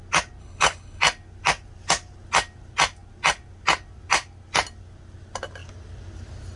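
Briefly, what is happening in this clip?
A hammer striking a leaf-spring steel cleaver blade held in a bench vise.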